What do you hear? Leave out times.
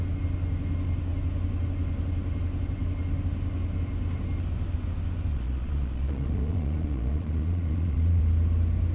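City bus heard from inside the cabin while driving: a steady low engine and road rumble that swells and eases a few times with speed.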